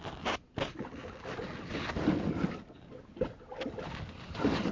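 Water scooped with a plastic cup and poured back into a bucket and pot, splashing in swells, while cañihua grain is rinsed. A couple of sharp knocks in the first second, like the cup hitting the bucket.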